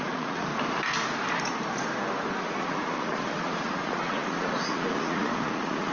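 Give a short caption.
Steady hissing background noise.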